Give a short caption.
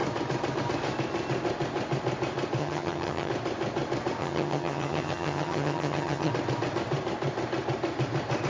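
CNY E960 computerized embroidery machine stitching a design.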